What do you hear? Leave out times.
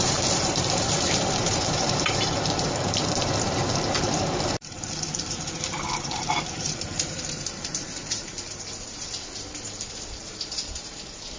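Food sizzling as it fries in a pan, with scattered sharp clicks of a utensil against the pan.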